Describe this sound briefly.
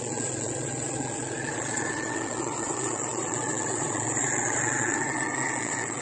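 Motorcycle tricycle engine running steadily while riding along a flooded street.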